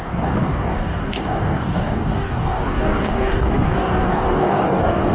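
Steady low rumble of passing motor traffic, with a faint engine tone coming in about halfway through. A single sharp click sounds about one and a half seconds in.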